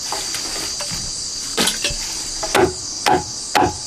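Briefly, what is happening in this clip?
Large broad-bladed knife chopping peeled jackfruit on a wooden chopping block: sharp knocks in runs of several strokes, with short pauses between runs. A steady high-pitched drone of insects runs underneath.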